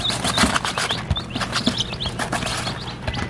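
Young chicks scratching and pecking in wood shavings and a tray of feed: a busy patter of small quick clicks and rustles, with short high peeps scattered through it.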